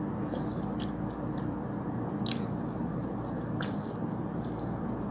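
A person eating instant noodles: quiet chewing and mouth sounds, with several short clicks as a plastic spoon works the noodles on the plate, over a faint steady hum.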